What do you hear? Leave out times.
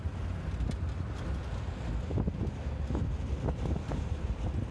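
1963 Ford Falcon's 144 cubic-inch inline six running as the car drives slowly, heard from inside the car with road noise.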